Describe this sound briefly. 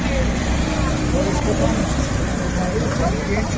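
A boat's engine running with a steady low hum under passengers' background chatter.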